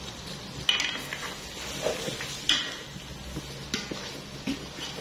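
A spoon stirring meat curry in a metal cooking pot, with a few sharper scrapes and knocks against the pot's side.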